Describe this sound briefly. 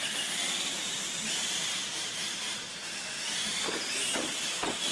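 Electric R/C monster trucks racing on a concrete floor: motors and gears whining with pitch rising and falling as they accelerate and slow, over tire noise.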